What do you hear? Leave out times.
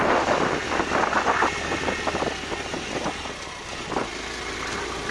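Motorcycle engine running as the bike rides a rough dirt road, with wind buffeting the microphone.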